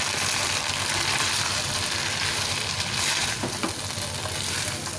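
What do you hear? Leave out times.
Chilli chicken sizzling in a non-stick wok as cornflour slurry is stirred in with a silicone spatula, with a couple of short knocks of the spatula against the pan. The sizzle gradually dies down.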